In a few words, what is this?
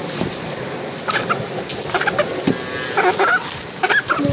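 chicken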